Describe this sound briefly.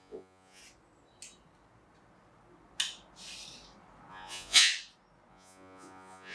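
Scattered quiet rustles, taps and scrapes of pasted wallpaper being handled and worked against a wall.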